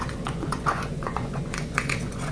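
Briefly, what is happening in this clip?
Cardboard 3D-puzzle pieces being handled and pressed together: a string of small soft clicks and scratches.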